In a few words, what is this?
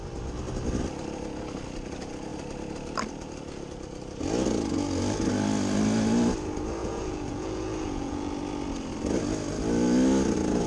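motorcycle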